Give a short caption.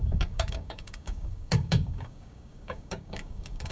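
Lug wrench turning a car's wheel nuts: irregular metallic clicks, clinks and rattles, with a few heavier knocks of the wrench.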